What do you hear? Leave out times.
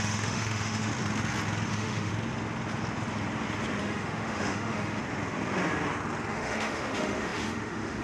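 Home-built road-marking removal machine with a small petrol engine running steadily while it grinds white road-marking paint off the road surface.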